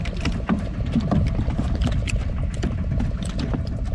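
A freshly landed queenfish thrashing on a boat's deck: a few sharp slaps and knocks, most in the first second and a half, then fainter ones, over a low steady rumble.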